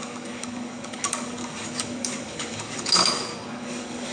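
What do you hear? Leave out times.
Metal clicks and clinks of steel riveter tooling being handled: punch and die inserts taken out of and fitted into the nose of an XPress 800 push-pull riveter's C-frame head.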